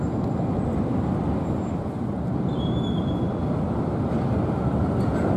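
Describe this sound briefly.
Melbourne A-class trams running along a wet city street, with the steady hiss of traffic and tyres on wet road.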